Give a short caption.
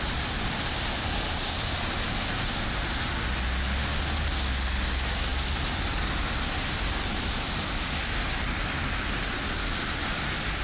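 Steady hiss of rain and wet city traffic, with car tyres swishing past on the wet road.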